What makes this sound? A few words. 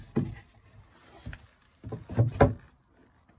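cordless drill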